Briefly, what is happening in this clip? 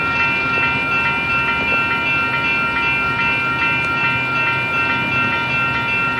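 Union Pacific double-stack intermodal freight train rolling past: a steady low rumble of the cars, with a steady high squeal of several tones held over it.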